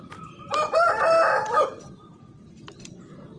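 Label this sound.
rooster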